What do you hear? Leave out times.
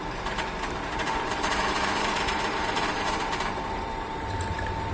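Sectioned three-cylinder petrol engine turned over by its electric drive motor: a steady mechanical running sound with a constant whine as the camshaft, rocker arms and valves work.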